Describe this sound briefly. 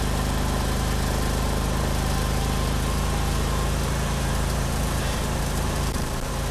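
Steel Green sprayer's Briggs & Stratton Vanguard 21 hp V-twin engine running at a steady speed.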